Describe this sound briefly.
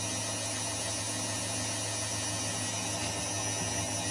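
Candy CS 105 TXT R front-loading washing machine on its spin cycle, the drum turning at a constant high speed: a steady hum with a high whine over it.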